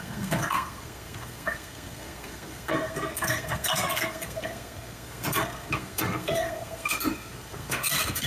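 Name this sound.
birdcage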